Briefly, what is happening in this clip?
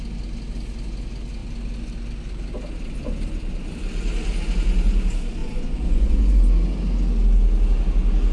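Cabin noise of a MAZ-203 city bus: the engine and running gear rumble steadily.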